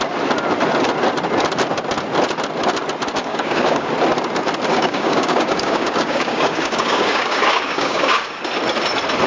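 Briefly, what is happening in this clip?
Wooden roller coaster train running on its track, heard from a seat aboard: a loud, dense, rapid clatter and rattle that carries on without a break.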